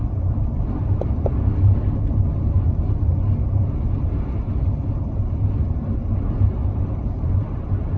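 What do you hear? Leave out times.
Steady low rumble of a car driving at road speed, heard from inside the cabin, with scattered light clicks and ticks.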